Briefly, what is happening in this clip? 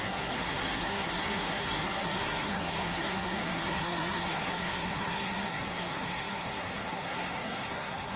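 Prevost H3-45 coach's rear-mounted diesel engine idling steadily, growing gradually fainter as it is heard from further toward the front of the coach.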